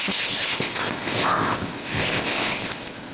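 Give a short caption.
Handling noise as an angler works a long carbon fishing pole.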